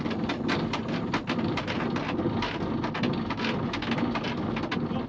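Fishing reel's drag ticking rapidly and continuously as a big fish strips line off a light noodle rod, the run still going with the reel down to its backing. A steady low hum sits underneath.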